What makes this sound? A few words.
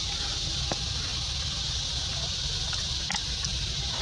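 outdoor ambience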